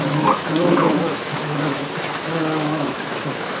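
Puppies growling over and over in short, low growls while tugging at a cloth, with a brief higher yelp or two early on, over a steady hiss.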